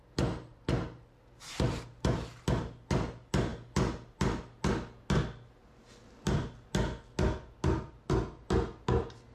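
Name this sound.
knocking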